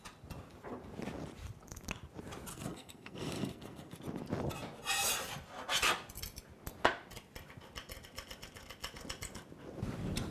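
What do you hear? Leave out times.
Small metal parts clinking and tapping as a foot is screwed onto a metal precision triangle with a small hex key driver.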